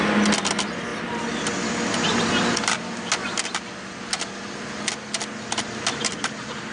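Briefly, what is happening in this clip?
Typing on a 1957 Rheinmetall KsT portable typewriter.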